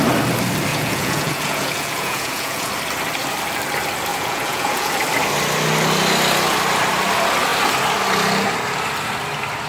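Hot oil sizzling steadily in a frying pan as battered pieces deep-fry, with a low hum underneath.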